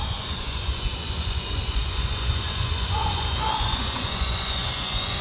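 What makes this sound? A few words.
drone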